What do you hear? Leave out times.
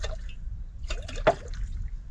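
Light knocks and clicks of camp cookware being handled.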